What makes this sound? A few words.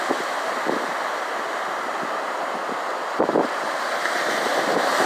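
ocean surf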